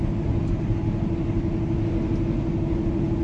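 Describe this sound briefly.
Steady drone of a semi truck's engine and road noise heard inside the cab while cruising at highway speed, with a constant low hum.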